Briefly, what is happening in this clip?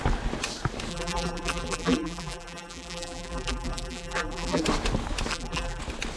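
Mountain bike clattering over rocks and roots on a descent, a quick irregular run of knocks and rattles from the tyres, chain and frame, with wind rumbling on the microphone.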